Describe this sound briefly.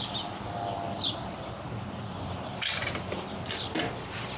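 Motor oil being poured from a bottle into a portable generator's oil fill: short gushes and glugs as air enters the bottle.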